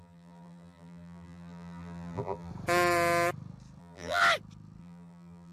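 Motorcycle engine running as it approaches and passes, with one loud horn blast of about half a second around two and a half seconds in. About a second later comes a short, even louder yell that rises and falls in pitch.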